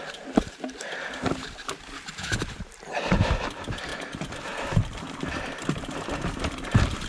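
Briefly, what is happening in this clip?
Votec 29er mountain bike ridden over a rough trail: constant tyre noise from the ground with frequent knocks and rattles from the bike.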